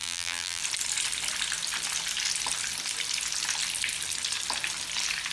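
Egg-and-cornflour-coated mutton chops deep-frying in hot oil: a steady, dense sizzle and crackle. A few sharper clicks come from a metal slotted spoon turning the pieces in the pan.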